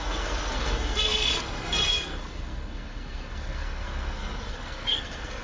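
Steady low background rumble with two short, high-pitched toots about a second and a half and one and a half seconds in.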